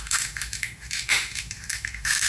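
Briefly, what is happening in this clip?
Hard plastic toy container clicked and worked open by hand, with several sharp clicks.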